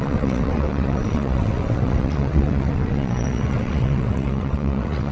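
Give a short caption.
Steady city street ambience: a constant rumble of road traffic with no distinct events standing out.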